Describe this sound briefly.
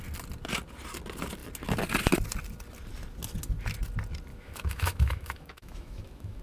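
Paper and cardboard rustling and crinkling as hands rummage through a parcel of boxed model-train items, with irregular light knocks and clicks as boxes are handled and set down on a table.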